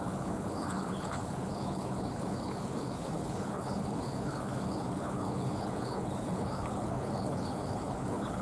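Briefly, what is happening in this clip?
Small birds chirping over a steady chorus of calling insects, with a low steady hum beneath.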